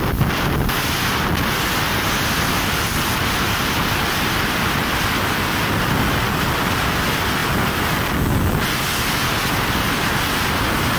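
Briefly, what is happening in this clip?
Fiber laser tube-cutting machine cutting a metal tube: a steady, loud hiss of gas rushing from the cutting head as the laser cuts, with a few short crackles scattered through it.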